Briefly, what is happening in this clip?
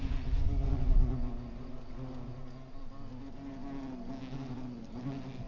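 Asian hornets buzzing close to the microphone as they fly back to their nest: a steady hum that wavers slightly in pitch.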